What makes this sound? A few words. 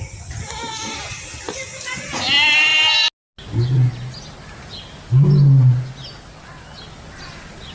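goat; lion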